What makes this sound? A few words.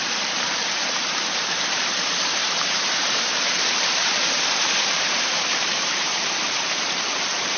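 stream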